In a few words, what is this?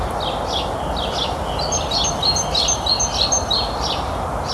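songbird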